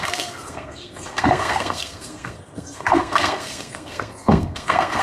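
Water splashing and sloshing in irregular bursts as a dog is washed by hand, water thrown over its wet coat.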